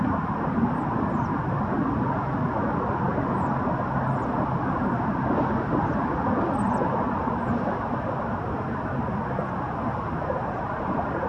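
Steady background noise with a low hum. A few faint, brief high chirps come now and then.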